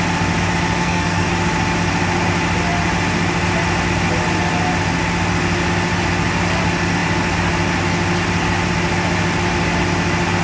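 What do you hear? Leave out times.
Fire trucks' diesel engines running at idle, a loud steady hum.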